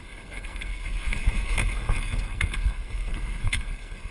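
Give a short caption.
Water rushing and lapping along the hull of an El Toro sailing dinghy under way, with wind rumbling on the microphone.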